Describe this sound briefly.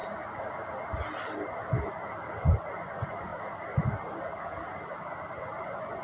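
Steel spatula stirring a thick mince and lentil mixture in a steel pot, with a few dull knocks of the spatula against the pot over a steady background hiss.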